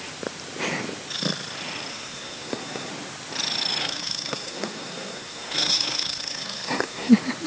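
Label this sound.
cat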